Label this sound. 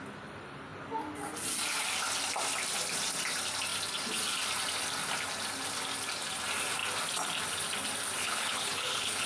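frying food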